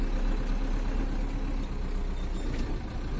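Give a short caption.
Zetor tractor's diesel engine heard from inside the cab, running steadily with slight swells in speed and loudness.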